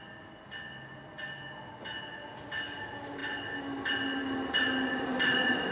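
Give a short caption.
Amtrak ACS-64 electric locomotive arriving at a station platform.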